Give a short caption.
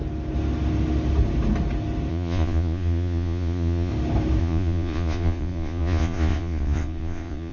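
Volvo ECR88D mini excavator's diesel engine running steadily under digging load, with short knocks now and then.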